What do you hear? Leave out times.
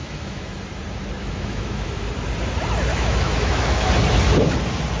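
A vehicle crossing a flooded ford, its wheels pushing through deep water.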